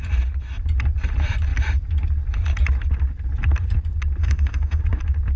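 Horse-drawn marathon carriage moving fast over grass: a heavy, steady low rumble with constant irregular rattles and knocks from the metal carriage.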